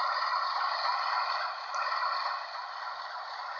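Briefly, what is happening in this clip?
Model BNSF diesel locomotives running on a layout's track, a steady rattling run of wheels and motors.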